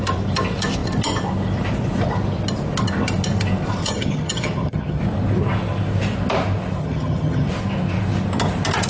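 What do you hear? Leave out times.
Ratchet wrench clicking and clinking at uneven intervals, some in quick clusters, as a 12 mm bolt is loosened in the engine bay.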